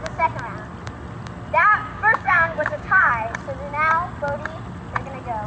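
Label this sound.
water slide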